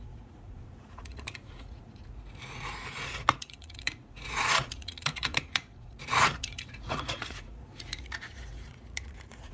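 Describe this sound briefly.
Snap-off utility knife slicing through wet-formed leather on a plastic cutting board.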